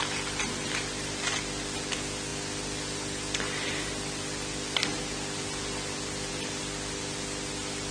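Steady hiss and mains hum of a live-stream microphone in a quiet church, with a few faint clicks and taps from the altar, the sharpest a quick double click about four and a half seconds in.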